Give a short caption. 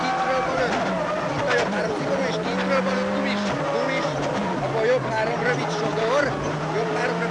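Ford Focus WRC rally car's turbocharged 2.0-litre four-cylinder engine heard from inside the cabin at racing speed, its revs climbing through each gear and dropping back at every shift, again and again, over steady tyre and road noise.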